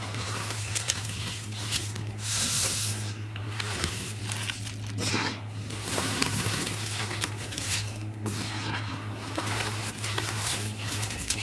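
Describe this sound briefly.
Hands squeezing, crumbling and sifting a heap of dry white powder with glitter mixed in: soft continuous crunching and crumbling, with several longer hissing pours as handfuls of powder fall back onto the pile.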